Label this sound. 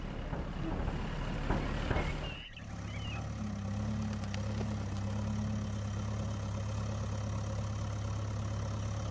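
vehicle engine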